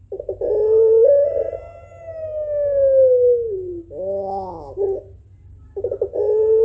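Puter pelung (a Barbary dove bred for its long coo) cooing twice. Each call opens with a quick stuttering note and draws out into a long, slowly falling coo. The first call ends in a short arched note; the second is still going at the end.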